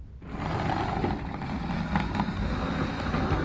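Original Ringfield motor of a Hornby HST power car running in reverse on the track, starting about half a second in as a steady whir with wheel rumble. It runs a little rough, not as smooth as a newer model, because it has gone 10 to 15 years without a service.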